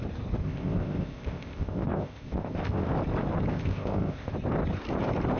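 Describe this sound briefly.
Wind buffeting the microphone over the rumble of a mountain bike's tyres on a dirt downhill trail, with frequent short knocks and clatter from the bike jolting over bumps.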